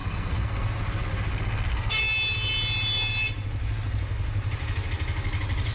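Steady low rumble of a motor vehicle engine running close by. About two seconds in, a high-pitched horn sounds for about a second and a half.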